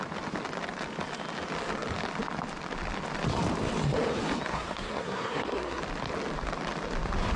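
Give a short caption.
Steady rain falling and pattering on nearby surfaces.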